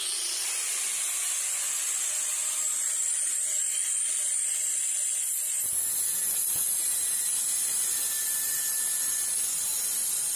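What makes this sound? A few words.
angle grinder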